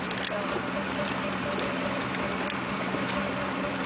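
Motorboat engine running steadily while the boat is under way, a low steady drone over an even rushing noise. Two brief sharp clicks sound, one about half a second in and one near three seconds.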